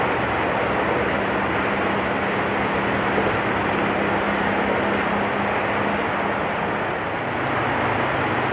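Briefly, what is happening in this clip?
Distant Siemens SC-44 Charger diesel locomotive running with its train as it approaches, heard as a steady, dense rumble with a faint engine hum.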